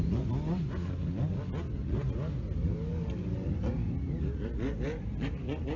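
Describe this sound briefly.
Several motorcycle engines revving and pulling away one after another, their rising and falling pitches overlapping.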